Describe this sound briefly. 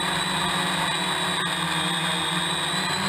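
Hexacopter's electric motors and propellers heard through its own onboard camera.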